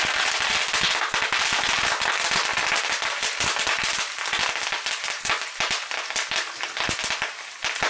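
Fresh curry leaves spluttering in hot sesame oil in a wok: a loud, dense crackle of sharp pops as their moisture hits the oil, thinning to scattered pops over the seconds.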